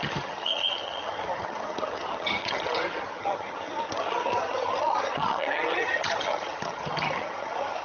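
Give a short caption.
Five-a-side football being played: a ball being kicked.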